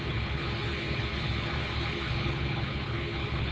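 Heavy diesel truck engine running steadily, heard from inside the cab.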